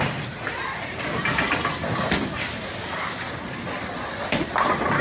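Bowling alley din: balls rolling on the lanes and pins clattering, with a sharp knock about two and a half seconds in and two more near the end, over background chatter.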